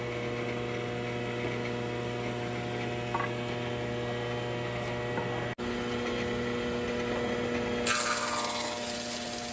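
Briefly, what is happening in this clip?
Electric woodworking planer (3-in-1 planer-thicknesser) running with a steady motor and cutterhead hum, described as having no vibration. It is planing a board in thicknessing mode, and a dense hiss of the knives cutting wood comes and goes in long stretches over the hum.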